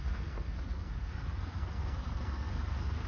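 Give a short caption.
A car driving along a rough dirt and brick road: steady engine and tyre noise under a heavy low rumble of wind on the microphone held out of the open window.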